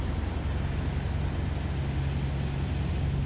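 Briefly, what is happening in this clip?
Diesel engines of parked semi trucks idling, a loud, steady low rumble that holds one pitch with no revving.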